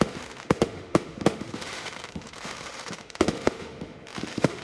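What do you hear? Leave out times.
Aerial fireworks display.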